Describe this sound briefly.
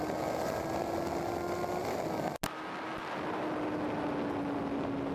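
Suzuki GSX750F's inline-four engine through a full straight exhaust, heard from onboard while riding at speed with heavy wind rush on the microphone.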